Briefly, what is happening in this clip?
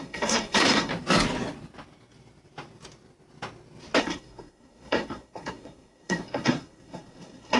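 Packing tape being peeled off a new Keurig K55 coffee maker's plastic body in a series of short rasping rips.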